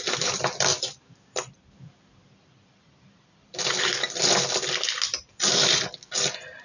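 Metal costume jewellery clinking and rattling as hands sift through a heap of it on a cloth-covered table, in short bursts of clicks with a pause of about two seconds in the middle.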